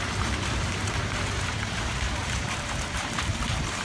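Steady splashing and trickling of a fountain's water jet falling into a shallow pool, over a low steady rumble.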